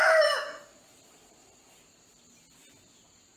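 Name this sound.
rooster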